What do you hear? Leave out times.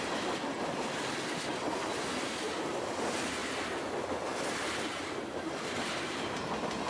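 Freight train cars rolling past at close range, the wheels clicking over the rail joints in a steady rhythm, with a faint wheel squeal at times.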